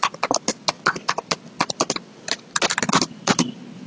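Computer keyboard typing: a quick, irregular run of keystrokes, with a denser flurry about two and a half seconds in.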